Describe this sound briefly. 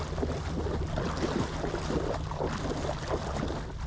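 Wind buffeting the microphone.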